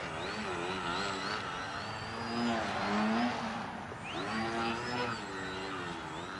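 Electric motor and propeller of a Twisted Hobbys Crack Yak foam 3D aerobatic plane. The pitch rises and falls continuously as the throttle is worked through hovers and low manoeuvres, with a high whine moving along with it.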